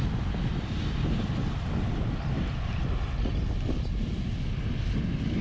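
Wind buffeting the microphone: a steady, heavy low rumble with no distinct tones.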